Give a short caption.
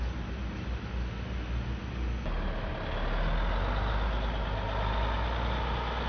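AM General M923 5-ton 6x6 army truck's diesel engine running steadily under load as the loaded truck pulls uphill.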